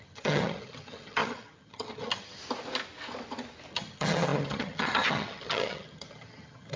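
Knocks and clunks of a car's side-view mirror being lifted off the door, its housing bumping the door's sheet metal amid rustling handling, with sharp knocks about half a second in and a busier burst of clunks from about four to five and a half seconds in.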